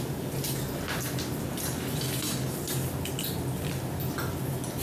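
People eating a seafood boil by hand at a table: scattered wet smacks and small clicks of tongs and dishes, over a low steady hum.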